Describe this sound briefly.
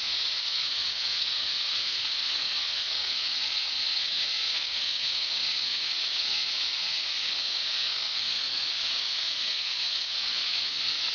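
Garden hose spray nozzle shooting a jet of water into a shallow plastic wading pool, a steady, even hiss of spraying water churning the pool's surface.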